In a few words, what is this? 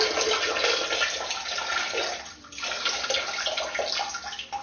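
running water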